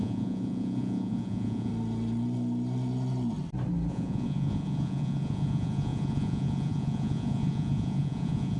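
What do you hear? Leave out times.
Car engine running.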